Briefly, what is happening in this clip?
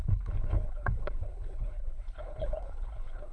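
Muffled water noise from a camera held just below the sea surface: a steady low rumble with swelling gurgles and scattered clicks and knocks as water moves around it.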